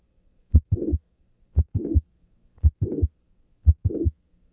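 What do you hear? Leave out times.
Heart sounds of mitral valve prolapse heard through a stethoscope at the cardiac apex.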